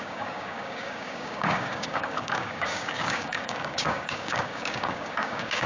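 Table tennis rally: a knock about a second in as play starts, then a quick, irregular run of sharp clicks as the ball strikes the rackets and the table.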